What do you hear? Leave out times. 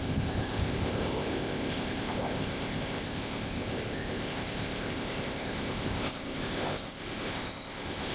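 Passenger train running slowly round a curve, heard from on board: a steady rumble of wheels on rail with a continuous high-pitched wheel squeal on top.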